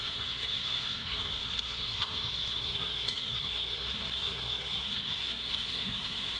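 Suzuki Samurai off-roader's engine running steadily at low revs as it crawls up a dirt bank, with a steady high hiss over it.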